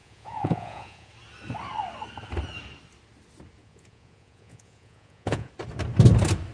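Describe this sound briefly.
Power-folding third-row seats of a 2021 GMC Yukon Denali: the seat motors whir in two short spells with a gliding whine.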